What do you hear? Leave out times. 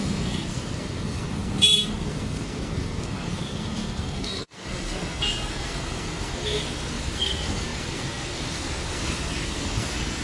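Road traffic at a busy junction: a steady rumble of engines and road noise.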